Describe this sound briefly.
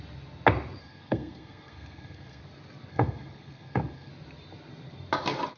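Wooden rolling pin and wooden rolling board knocking as thin dough is rolled out.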